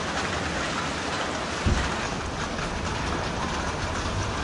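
Heavy rain pouring onto a flooded street: a dense, steady hiss of rain on standing water. About one and a half seconds in, a low rumble comes in underneath and carries on.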